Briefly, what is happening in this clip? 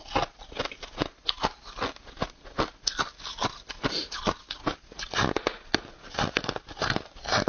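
A slab of flaky freezer frost being bitten and chewed.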